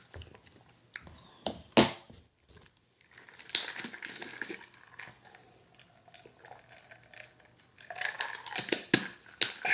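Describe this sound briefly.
Tableside eating and drinking sounds.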